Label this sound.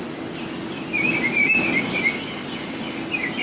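songbird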